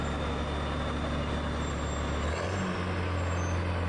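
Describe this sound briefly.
Heavy diesel engine of a fire department tanker truck running loud and steady as the truck rolls past at parade pace, with a deep low hum.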